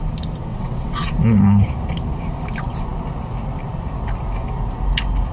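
Close-up chewing and crunching on a seasoned fast-food chip dipped in zesty sauce, with soft crisp clicks now and then. About a second in there is a short hummed 'mm' while he chews.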